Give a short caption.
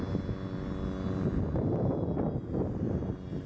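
Radio-controlled model biplane's engine and propeller running in flight.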